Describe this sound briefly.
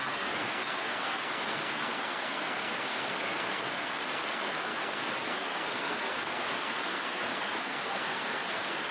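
Shallow creek running over rocks: a steady, even rushing of water.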